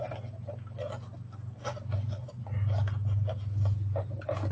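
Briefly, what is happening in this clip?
Satin shimmer ribbon and a paper gift box rustling and scratching faintly as fingers tighten a tied bow.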